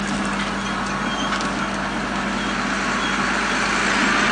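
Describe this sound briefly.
Large tractor's diesel engine running steadily under load.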